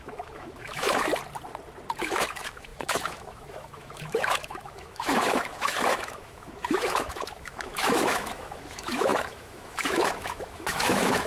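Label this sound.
lake waves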